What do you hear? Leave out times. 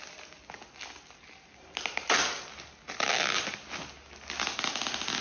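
Plastic courier mailer bag crinkling and tearing as hands pull it open, in a few bursts.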